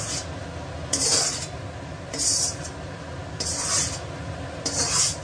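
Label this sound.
spatula scraping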